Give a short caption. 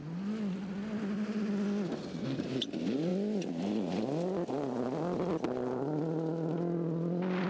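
Ford Focus WRC rally car's turbocharged four-cylinder engine working hard on loose gravel, its revs climbing and dropping again and again as it accelerates and shifts through a slide.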